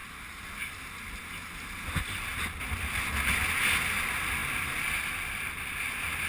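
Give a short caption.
Skis hissing and scraping over groomed snow on a downhill run, with wind rushing over the microphone.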